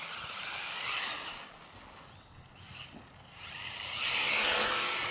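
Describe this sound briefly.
Battery-powered RC drift truck running on pavement.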